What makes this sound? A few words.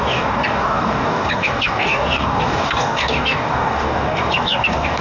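chicken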